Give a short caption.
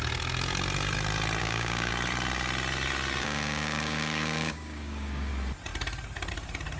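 A tractor engine running, its pitch sinking slowly.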